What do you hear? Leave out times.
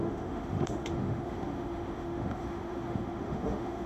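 Aerial fireworks shells bursting at a distance: irregular bangs, some coming in quick runs of two or three.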